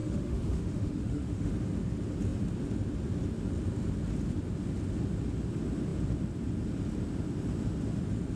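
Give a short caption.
Steady low roar inside the cabin of a Boeing 737-800 during its landing roll, spoilers raised: the CFM56-7B engines and the wheels rumbling on the runway.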